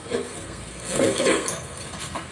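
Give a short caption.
Knocks and clicks of a mini pocket bike's fuel tank being handled and fitted onto the frame.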